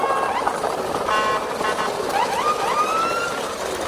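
Edited-in background soundtrack with repeated rising, siren-like swoops that level off into a held tone, broken up by short chord stabs.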